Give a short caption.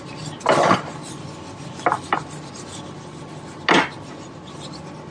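Hands rubbing a dry spice rub into a raw pork roast on a plate: a handful of short scrubbing strokes.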